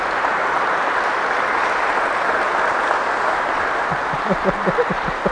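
Congregation applauding steadily in a reverberant church, with sharper, louder individual claps close by standing out from about three and a half seconds in.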